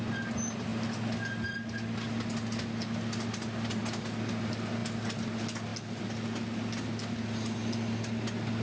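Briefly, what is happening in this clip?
Open-sided tour tram riding along, its engine a steady low drone.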